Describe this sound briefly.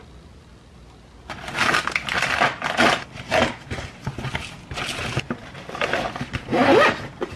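Plastic snack packets crinkling and rustling as they are handled and packed into an insulated lunch bag.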